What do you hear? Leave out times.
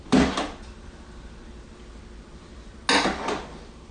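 A large slotted spoon clanking against a pan while stirring a full pan of goulash.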